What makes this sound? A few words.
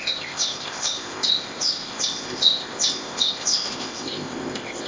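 songbird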